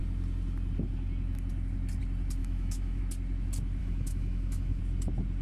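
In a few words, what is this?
fish scaling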